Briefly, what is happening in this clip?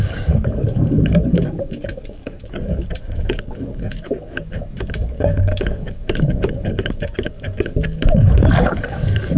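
Underwater scuba breathing.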